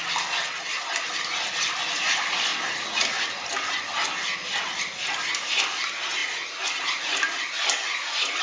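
Slotted wooden spatula stirring a runny rice-flour and cold-milk batter round a coated pan, a steady swishing of liquid broken by many small scrapes and taps of wood on the pan.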